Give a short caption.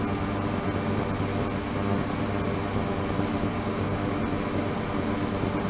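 Ultrasonic cleaning tank running: a steady buzzing hum with a thin high whine above it and a constant noisy hiss, unchanging throughout.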